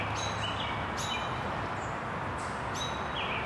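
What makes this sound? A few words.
bird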